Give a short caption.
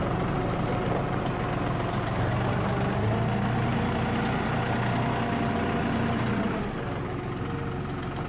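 John Deere 5055E tractor's diesel engine running as the tractor moves and works its front loader, the engine note shifting as it goes.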